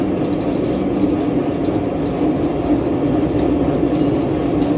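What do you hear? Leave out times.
Steady hum of the charcoal forge's air blast. A few sharp metal clinks.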